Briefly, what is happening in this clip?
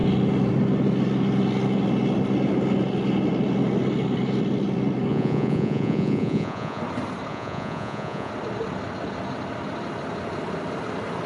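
Large emergency vehicle's engine idling with a loud, steady hum.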